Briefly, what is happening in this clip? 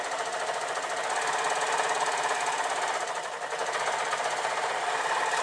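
Overlocker (serger) running steadily at a fast, even stitching rhythm as it sews and trims the front edge of a jacket.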